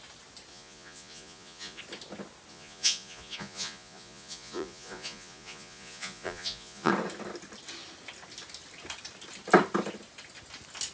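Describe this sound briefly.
Pine martens feeding from plates of nuts: many small irregular clicks and crunches from chewing, and from claws on the sill and plates.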